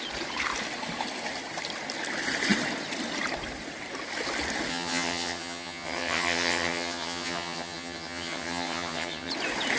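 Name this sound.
water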